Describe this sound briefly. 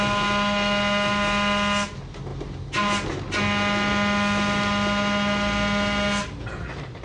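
Vintage electric railcar running along its track.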